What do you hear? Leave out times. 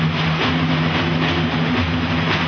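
An ensemble of about a dozen large frame drums struck by hand together, a dense, unbroken drumming with a deep steady resonance and no pauses.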